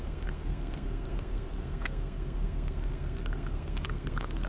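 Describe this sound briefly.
A red marker handled close to the microphone.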